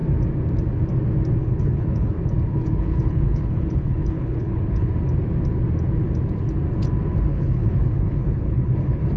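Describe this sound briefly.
Steady cabin noise of a car cruising on a concrete highway: low tyre rumble and engine drone.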